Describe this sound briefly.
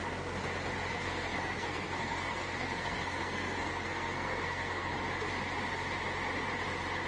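Malwa maize thresher running steadily as cobs are tipped into its feed hopper: a constant loud mechanical din over a steady low hum.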